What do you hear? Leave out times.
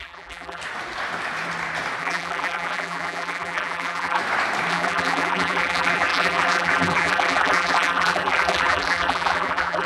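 Audience applauding an honours recipient.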